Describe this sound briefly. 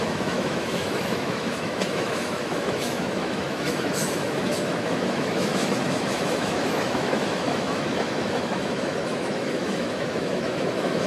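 Freight train of railroad tank cars rolling past steadily, with continuous wheel-on-rail rumble.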